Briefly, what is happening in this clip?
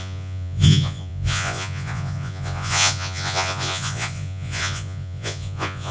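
Clear plastic parts bags crinkling and rustling as they are opened and emptied of propeller blades, a plastic prop hub and small screws, in irregular crackly spells with a few light knocks.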